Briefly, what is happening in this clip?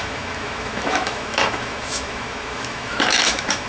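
Wooden coloured pencils clicking and clattering against one another as one is set down and another is picked out of the pile.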